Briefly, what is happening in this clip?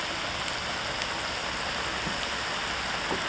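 Battered kakiage (carrot, onion and green pepper fritters) deep-frying in hot oil: a steady sizzle with scattered sharp pops and crackles.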